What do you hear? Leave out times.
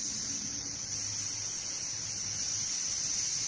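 Gravity-feed airbrush spraying paint: a steady, high-pitched hiss of air through the nozzle, rising and falling a little in level.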